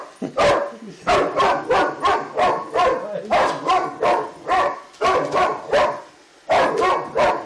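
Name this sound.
dog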